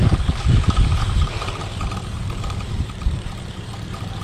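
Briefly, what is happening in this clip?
Riding noise from a BMX bike on grass: wind rumbling on the camera microphone and tyres rolling over the turf.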